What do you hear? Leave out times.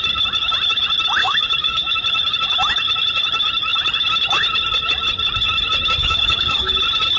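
Night chorus of frogs calling at a waterhole: a steady, high-pitched ringing trill.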